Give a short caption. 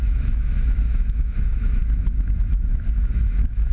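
Jeep Patriot driving slowly along a wet, rutted dirt road: a steady, even rumble of engine, tyres and wind buffeting the microphone.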